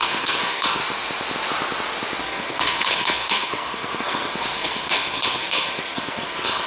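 Paintball markers firing in quick strings of about four sharp pops each: one string at the start, another about two and a half seconds in, another about four and a half seconds in.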